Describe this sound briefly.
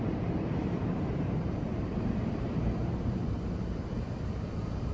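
Steady low rumble of a New York City subway train running along the track through the station.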